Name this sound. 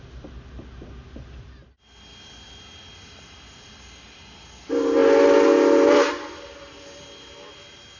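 train horn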